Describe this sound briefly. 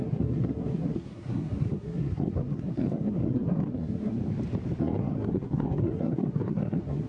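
Wind buffeting the microphone: a dense low rumble that rises and falls unevenly.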